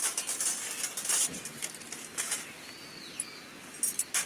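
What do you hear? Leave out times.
Metal camp cookware and tableware being handled and packed away: irregular clinks and knocks of metal against metal and against the table, coming in scattered clusters.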